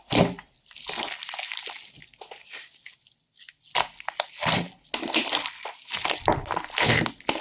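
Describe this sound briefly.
Clear slime with glitter and confetti mixed in, worked by hand.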